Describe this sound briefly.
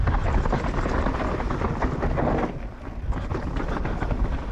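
Mountain bike riding down a dry, dusty dirt trail: wind buffeting the helmet camera's microphone over tyres crunching and the bike rattling on loose rock and ruts.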